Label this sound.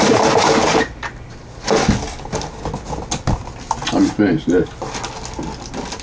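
snack packaging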